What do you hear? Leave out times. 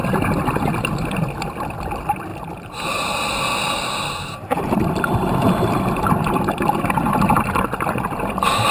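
Scuba diver breathing through a regulator underwater.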